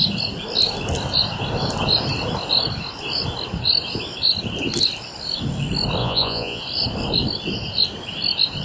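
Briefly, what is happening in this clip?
Night chorus of frogs and insects at a waterhole.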